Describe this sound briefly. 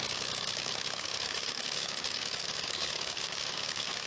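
Rebuilt Lycoming O-540 six-cylinder opposed aircraft engine running on a test stand with its propeller turning, a loud, steady drone.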